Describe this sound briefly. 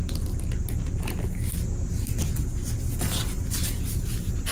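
Wide paintbrush spreading glossy varnish across a canvas.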